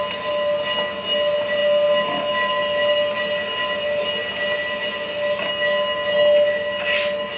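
HO-scale model train running on the layout: a steady whine made of several pitched tones, unchanging throughout, over a faint rolling noise.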